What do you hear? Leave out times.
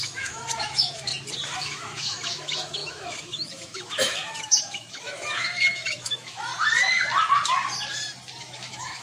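Caged kutilang sutra bulbul singing a run of varied chirps and short whistled phrases.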